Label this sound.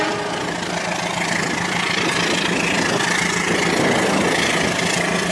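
toy train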